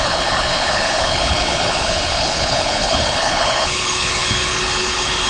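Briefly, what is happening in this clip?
Electric air pump blowing into an air mattress with a steady whir.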